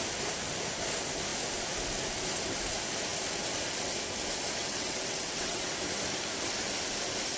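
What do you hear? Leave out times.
Waterfall.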